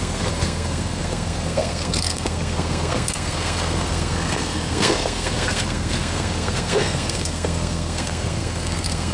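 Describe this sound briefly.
Small pointed craft scissors snipping fabric scraps: faint, short, scattered snips and clicks.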